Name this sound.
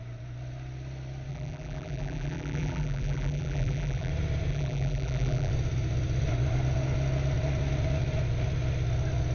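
motorcycle engine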